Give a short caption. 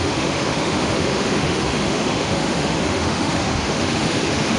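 Steady rush of a waterfall, spring water pouring over rock into a pool.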